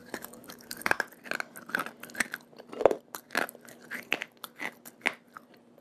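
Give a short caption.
Close-up biting and chewing of dry white clay chunks dipped in wet multani mitti (fuller's earth) paste.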